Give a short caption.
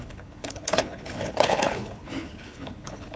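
Handling and taking apart a small plastic table fan: an irregular string of clicks, knocks and light scrapes of plastic parts and tools.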